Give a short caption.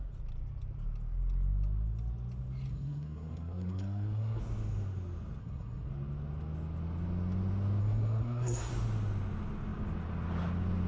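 Dodge Caliber SRT4's turbocharged four-cylinder engine, heard from inside the cabin, revving up through the gears several times. The pitch rises on each pull and drops back at each shift.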